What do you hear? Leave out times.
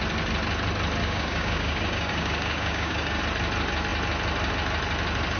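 Massey Ferguson 188 tractor's four-cylinder diesel engine running steadily with a diesel clatter.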